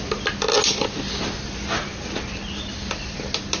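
Light clicks and taps of small metal and plastic mixer parts being handled and fitted by hand onto the drive hub, a quick cluster of clicks just under a second in and a few lighter ticks near the end.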